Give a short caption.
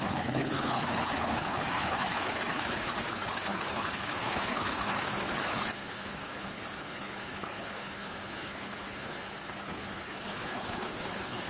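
Heavy trucks' diesel engines idling, a steady rumble with hiss.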